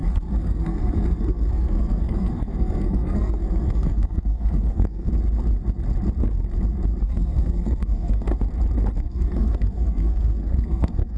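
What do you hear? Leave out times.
Mountain bike ridden fast over a dirt forest trail: a loud, steady low rumble of wind on the camera microphone, with frequent small knocks and rattles from the bike jolting over the ground.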